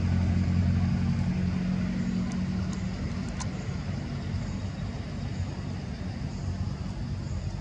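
An engine running with a low, steady hum that gradually fades away.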